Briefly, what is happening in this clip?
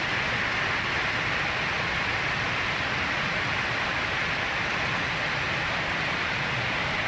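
Steady, even hiss of outdoor background noise, strongest in the upper-middle range, with no distinct sounds standing out.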